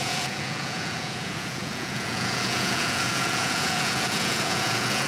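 Gasoline go-kart engines running as karts lap a track: a steady, continuous engine drone with a low hum.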